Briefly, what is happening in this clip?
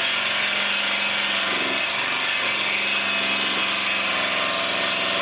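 A jigsaw with a Bosch metal-cutting blade sawing through quarter-inch cast iron plate, running steadily and loudly without stopping. The motor's pitch wavers a little as the blade loads up in the cut.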